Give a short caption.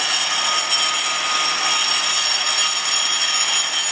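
Protool DCC AGP 125 vacuum-shrouded grinder cutting a non-slip groove into a polished concrete step along a guide rail.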